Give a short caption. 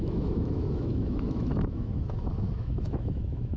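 Wind rushing over the camera microphone and a drop-bar gravel bike's tyres rolling fast over a rough dirt trail on a descent, with a string of sharp rattles and clicks from the bike over bumps later on.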